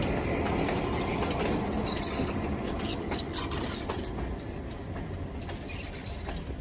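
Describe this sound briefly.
Passenger cars of a steam excursion train rolling past close by.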